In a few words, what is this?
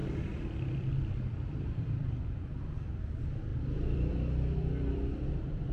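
traffic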